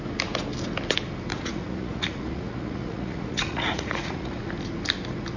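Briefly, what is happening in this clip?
Close-miked eating of a large cooked bamboo shoot: irregular bites, crunches and mouth clicks as it is chewed. A steady low hum runs underneath.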